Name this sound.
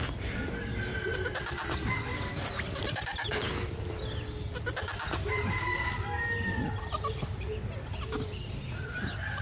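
goat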